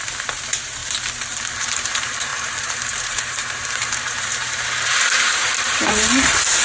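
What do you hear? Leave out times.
Fried rice sizzling in a hot metal pan while it is stirred and turned with a wooden spatula, the spatula scraping and knocking against the pan again and again.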